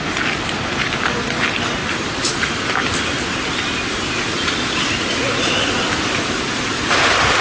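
Footsteps of two people crunching on a gravel path, passing close and then moving away. About six and a half seconds in, the steady, louder rush of a fast-flowing river takes over.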